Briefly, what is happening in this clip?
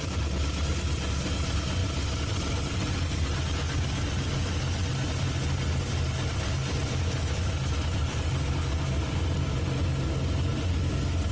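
Kenne Bell supercharged 6.2-litre V8 of a Camaro SS being started.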